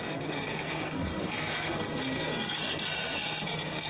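Diamond-tipped head of a CNC impact etching machine hammering rapidly on polished black granite as it engraves a photo: a steady, dense stream of fast taps.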